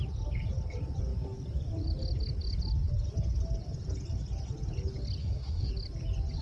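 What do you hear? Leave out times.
Outdoor nature ambience.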